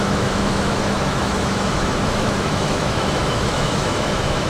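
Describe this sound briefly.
Steady mechanical and washing noise of a Tohoku Shinkansen train creeping slowly through an automatic train-wash machine.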